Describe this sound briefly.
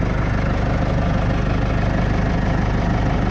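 Snowplow vehicle's engine running steadily at an even speed, with no change in pitch or level.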